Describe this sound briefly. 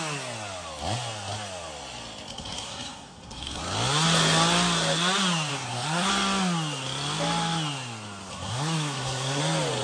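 Gas chainsaw cutting through a dead pine log.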